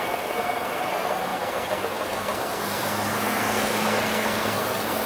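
Street traffic noise, with a minibus driving past close by: its engine hum grows louder from about two seconds in and is loudest near four seconds.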